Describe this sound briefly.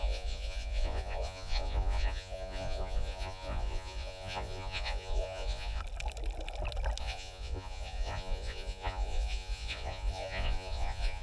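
Water heard from just below the sea surface: a steady rushing, bubbling wash with a deep rumble, dotted with many small sharp clicks.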